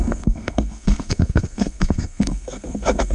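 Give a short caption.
Full-suspension electric mountain bike rattling and knocking over a rough dirt trail, with tyre noise on the dirt under a low wind rumble.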